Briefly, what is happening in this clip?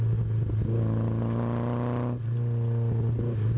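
1959 Triumph TR3A's four-cylinder engine heard from the open cockpit, driven hard on a sprint run. The revs climb, hold and drop several times as the car accelerates, lifts off and changes gear.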